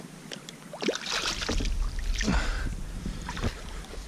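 Clicks and knocks of a fishing rod and landing net being handled aboard a kayak while a hooked whitefish is brought alongside, with water sloshing. A low wind rumble on the microphone comes in about one and a half seconds in.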